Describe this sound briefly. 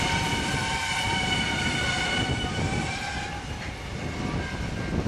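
NSW C38 class Pacific steam locomotive 3801 under steam.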